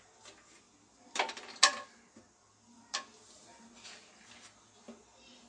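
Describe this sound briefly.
Plastic slotted spatula stirring cashews roasting in ghee in a non-stick pan, with a few knocks and scrapes against the pan.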